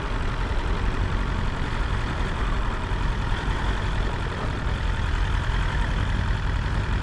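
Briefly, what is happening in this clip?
BMW S1000RR's inline-four engine heard from the saddle under way.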